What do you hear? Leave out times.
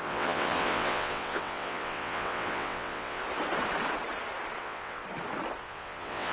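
Small waves washing onto a sandy beach.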